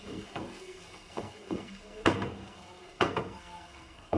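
Chicken and pork pieces sizzling in a nonstick frying pan while a wooden spatula stirs and turns them. The spatula knocks and scrapes against the pan several times over a steady frying hiss.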